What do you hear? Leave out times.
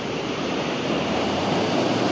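Ocean surf breaking on a sandy beach.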